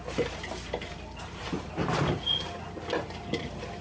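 Gloved hands tossing shredded red cabbage salad in a ceramic bowl: scattered light rustles and knocks, the loudest about two seconds in, with a brief squeak just after it.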